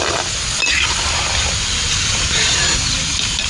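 Slotted steel ladle scraping and knocking against an iron frying pan and a steel plate as deep-fried snacks are lifted out of hot oil. There is a loud clatter right at the start, a sharp click about half a second in, and a few lighter clicks near the end, over a faint hiss of frying oil.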